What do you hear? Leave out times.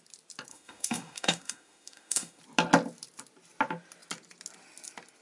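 Clear sticky tape being pulled off its roll in short rips and wrapped around a binder clip, heard as a series of irregular sharp crackles with hand handling noise.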